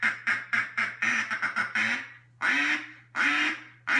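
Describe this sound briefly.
A reproduction Chick Meade Reelfoot duck call blown by mouth.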